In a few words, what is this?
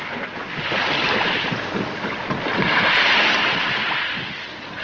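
sea water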